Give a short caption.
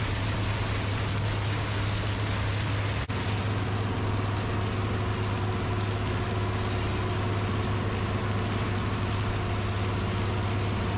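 International 1256 tractor's turbocharged six-cylinder diesel engine running steadily under load, pulling an International stalk chopper that shreds standing corn stalks with a steady rushing hiss.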